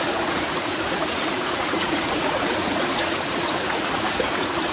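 Shallow mountain stream running over rocks: a steady, even rush of water.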